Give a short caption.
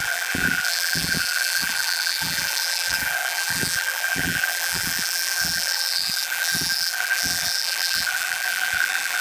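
Bandsaw running and cutting a thick laminated hardwood blank into a circle, with a steady whine and a cutting hiss that swells and eases as the blank is turned through the blade.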